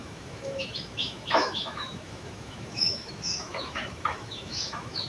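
A few faint, short peeps from day-old mini garnisé (bantam) chicks, scattered irregularly.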